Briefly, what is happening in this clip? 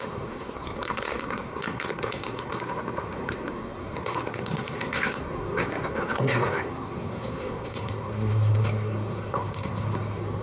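Foil sachet of slime liquid crinkling as it is handled and cut open with scissors, with many small clicks and one sharp knock.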